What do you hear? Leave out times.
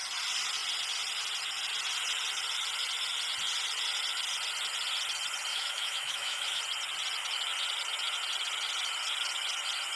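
A steady, loud motor-like whirring noise with no deep rumble.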